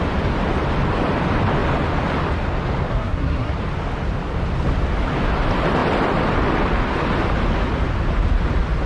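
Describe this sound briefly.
Water washing and rushing in waves, with wind buffeting the microphone.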